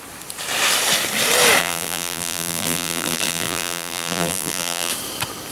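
Skis hissing and scraping across snow in several swells as turns are carved, with a few sharp clicks around the middle.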